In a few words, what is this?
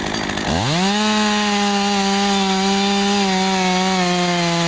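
chainsaw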